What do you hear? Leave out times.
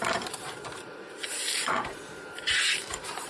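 Clicks, knocks and brief scrapes of a plastic home-computer case being handled and opened after its screws are taken out.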